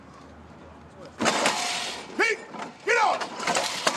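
Short shouted calls from men's voices, starting about one and a half seconds in after a quieter opening, the first with a burst of noise.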